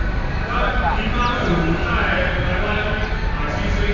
Yanping S. Rd., Taipei City - Traditional Festivals
Traditional Festivals, Mazu (goddess), Binaural recordings, Zoom H6+ Soundman OKM II